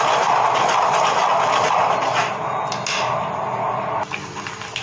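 A metal ladle stirs and scrapes a thick wheat halwa mixture around an aluminium kadai, with a light clink about three seconds in. The stirring stops a little after four seconds in.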